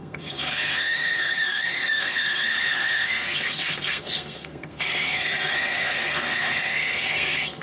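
Myford ML7 lathe's tool cutting a brass nut, giving a loud, wavering high-pitched whistling squeal over the hiss of the cut. It runs in two stretches: the first starts about half a second in and breaks off briefly around the five-second mark, and the second stops shortly before the end.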